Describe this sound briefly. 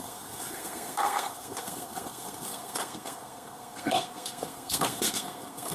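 Scattered sharp clicks and knocks of an embroidery hoop being handled as the stitched piece is taken out of it.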